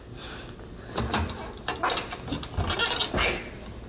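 A gymnastics bar being swung on: about a second in, a string of short knocks and thumps starts, about eight in all, with short vocal sounds from the girl on it between them.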